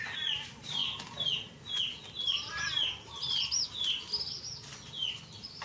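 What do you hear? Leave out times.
Birds chirping.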